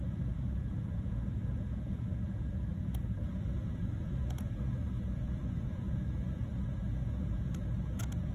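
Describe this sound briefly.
Steady low rumble of jet engines and rushing air inside an airliner cabin during descent, with a few faint clicks.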